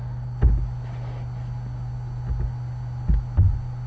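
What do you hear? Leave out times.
A steady low hum with four short, dull thumps.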